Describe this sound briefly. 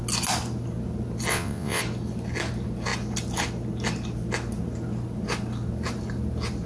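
Close-miked chewing of crunchy food: many small crisp crunches from a closed mouth.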